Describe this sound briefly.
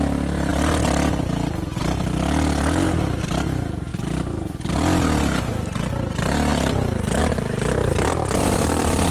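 Honda Cub motorcycle's small single-cylinder engine revving in uneven bursts while being ridden slowly over river-bed rocks, with clattering.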